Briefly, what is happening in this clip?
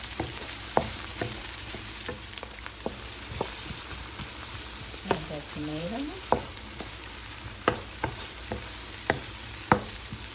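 Chopped garlic and onion sizzling in hot oil in a non-stick pan, with a steady hiss.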